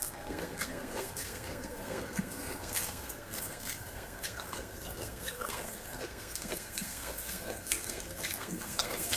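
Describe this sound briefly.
Cooked rice and curry being squished and mixed by hand on a stainless steel plate: irregular wet squelches and small clicks of fingers against the metal, with chewing.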